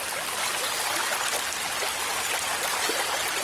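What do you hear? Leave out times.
Steady rushing of a shallow river flowing fast over riffles, with no let-up.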